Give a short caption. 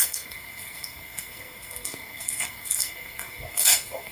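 Scissors snipping at sticky tape off a roll.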